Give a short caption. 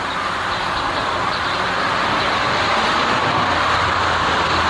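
A motor vehicle passing.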